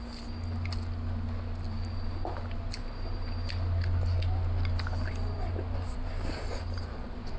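Close-up eating sounds: a person chewing and smacking on braised crucian carp and rice, with scattered light clicks of wooden chopsticks picking through the fish and bowl. A low steady hum runs underneath.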